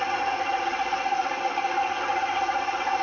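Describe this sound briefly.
Plymouth locomotive's engine running steadily, with a rattle.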